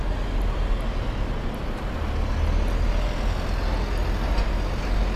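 Steady city road-traffic noise: a continuous low rumble of passing vehicles.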